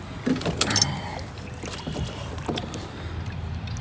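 A hooked bass thrashing at the surface beside a canoe, with a few sharp splashes about half a second to a second in, followed by softer water and handling noise as it is brought to hand.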